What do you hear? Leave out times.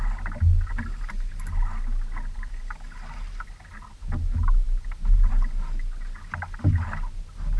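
Water sloshing and slapping against the hull of a small wooden outrigger boat, over a steady low rumble.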